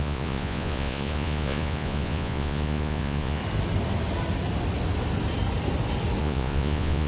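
Steady roar of city road traffic mixed with wind on the phone's microphone.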